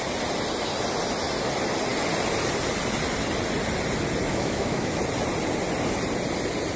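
Steady rush of sea surf breaking and washing up the beach.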